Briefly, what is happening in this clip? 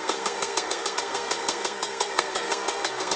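Suzuki RM 250's single-cylinder two-stroke engine, breathing through an FMF Fatty expansion chamber and Shorty silencer, running cold at a steady idle with a fast, even crackle of firing pulses.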